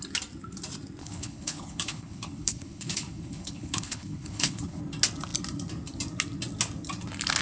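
Food packaging and cookware being handled while cooking: many quick, sharp clicks and crinkles over a steady low rumble.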